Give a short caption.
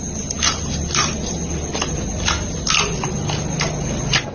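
Eating sounds from a whole fried fish eaten by hand: chewing and mouth smacks, with scattered sharp clicks as fingers pull the flesh apart.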